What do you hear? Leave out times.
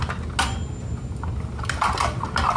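Thin metal pry tool clicking and scraping against the tab-fastened metal body of a toy robot as the front shell is levered off the back. The clicks are sharp and irregular, one or two early on.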